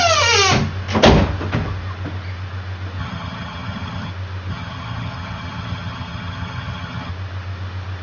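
Wooden interior door swinging shut, its hinges giving a falling squeak, then closing with a loud bang a little over half a second in. A steady low hum follows.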